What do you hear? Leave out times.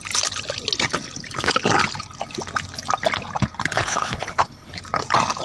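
Wet mud squelching and splatting in short, irregular bursts as a hand and arm dig deep into a waterlogged eel burrow.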